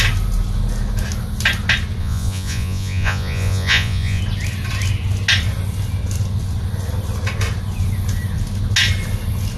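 Pull-ups being done on a bar: a short, sharp sound with each rep, about every two seconds, over a steady low hum.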